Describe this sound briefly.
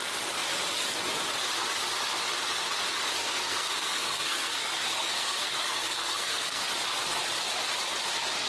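Pond water gushing at full pressure out of an open bottom-drain purge pipe onto a concrete floor, a loud, steady rush. The ball valve is off the line, so nothing holds back the flow from the main pond.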